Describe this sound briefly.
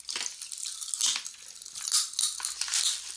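Close-miked mouth sounds of candy eating: wet squelching of gel candy squeezed from a tube into the mouth, and popping candy crackling on the tongue in quick, irregular snaps.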